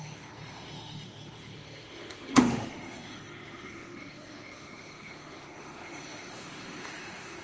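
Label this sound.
car door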